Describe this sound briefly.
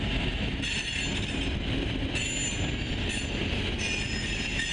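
Grand Trunk Western GP38-2 diesel locomotive.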